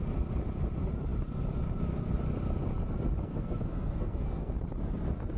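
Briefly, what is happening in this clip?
Motorcycle cruising at a steady pace: the engine runs under heavy wind rush on the microphone, with a thin, steady high whine over it.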